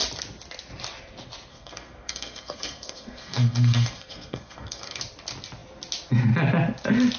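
Foil booster-pack wrapper crinkling and crackling in irregular small clicks as fingers work at its sealed top, a pack that is hard to open. Brief bits of voice come in about halfway and near the end.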